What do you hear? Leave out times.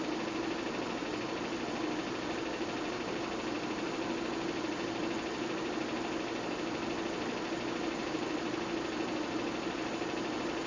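Bell & Howell 122 LR 8mm film projector running steadily: a continuous mechanical whir of motor and film mechanism with a steady low hum.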